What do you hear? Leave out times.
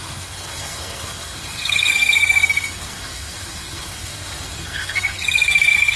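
Black-capped lory calling.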